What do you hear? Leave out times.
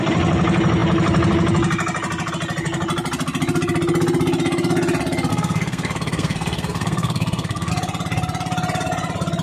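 Small outrigger boat's engine running steadily with a fast, even pulsing beat, over the rush and splash of water along the hull and outrigger floats in choppy seas.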